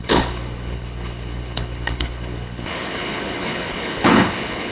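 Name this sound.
knock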